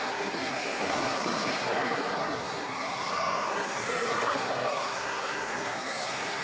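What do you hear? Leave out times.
Several electric 1:10 off-road RC buggies racing, their motors whining and rising and falling in pitch over a steady noisy rush of tyres and running gear.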